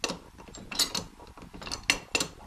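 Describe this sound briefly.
Scattered sharp metal clicks and clinks of an adjustable wrench working on a Titan LX80 spray gun's diffuser, tightening it as tight as it will go, over a steady low background noise.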